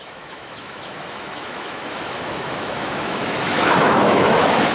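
A rushing hiss with no distinct tone builds slowly, swells loudest about four seconds in, then fades.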